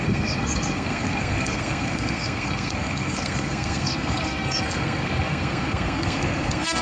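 Steady low rumble of a distant jet airliner taking off, with birds chirping over it throughout. A brief honk-like toot about six and a half seconds in.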